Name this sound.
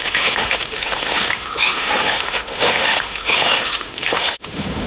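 pouring water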